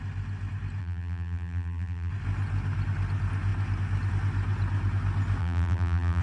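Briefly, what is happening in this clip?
Deutz-Fahr DX-series tractor's air-cooled diesel engine running steadily while pulling a rotary hay rake, with a deep, even pulse.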